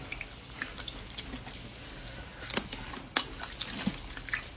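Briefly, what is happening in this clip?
Boiled crayfish shells being cracked and peeled by hand, with chewing of the meat.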